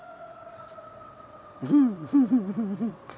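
A distant siren holds one long tone that slowly falls in pitch. Midway a man laughs briefly, a short run of 'ha' sounds that is the loudest thing heard.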